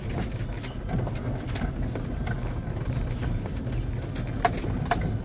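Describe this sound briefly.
Low steady rumble of a vehicle's engine and tyres, heard from inside the cabin as it drives slowly, with frequent sharp rattles and knocks as it jolts over a rough dirt track.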